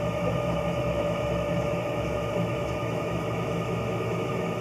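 CNC-converted Grizzly G0704 mill moving its table under motor drive: a steady mechanical whine of several tones over a low hum, shifting a little in pitch near the end.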